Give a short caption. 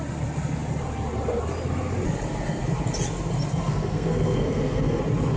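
Case IH Magnum 7140's six-cylinder turbo diesel engine running steadily near 2,000 rpm while pulling a loaded bale trailer, heard from inside the cab.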